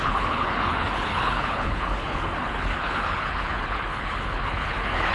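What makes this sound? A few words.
traffic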